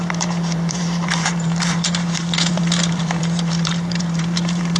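Light, irregular clicks and crackles from handling on the rock ballast beside the rail and the stiff, train-flattened denim, over a steady low hum.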